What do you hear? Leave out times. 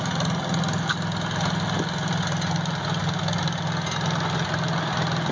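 Small 1941 Shaw R12 garden tractor's engine running steadily as the tractor drives slowly past.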